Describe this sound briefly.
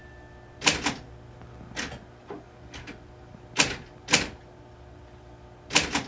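Typewriter keys struck one at a time: about a dozen slow, irregular clacks with pauses between them.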